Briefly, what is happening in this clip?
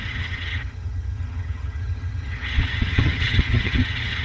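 Wind buffeting a handheld camera's microphone in tandem paraglider flight.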